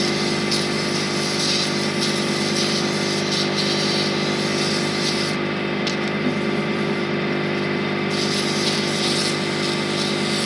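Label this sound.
lathe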